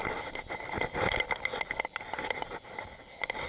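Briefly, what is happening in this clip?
Fly reel's click drag rattling in irregular bursts while a hooked salmon is played on a fly rod, mixed with scraping.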